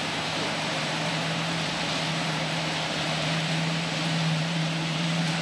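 Gas station fuel pump running while gasoline flows through the nozzle into a car's tank: a steady hum with a rushing hiss, slightly louder in the second half.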